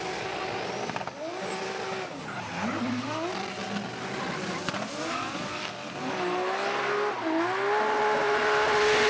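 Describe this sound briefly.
Drift car's engine revving up and down under throttle, with tyres squealing as it slides.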